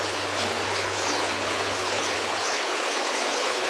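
Steady rushing noise of a large flock of European starlings in flight, with faint high chirps scattered through it.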